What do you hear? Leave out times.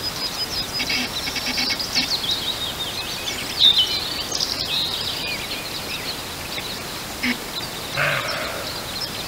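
Several songbirds singing and chirping, with many short high notes throughout.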